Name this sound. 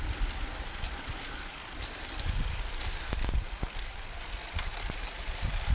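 wind noise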